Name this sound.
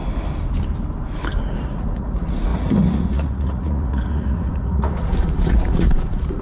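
handling noise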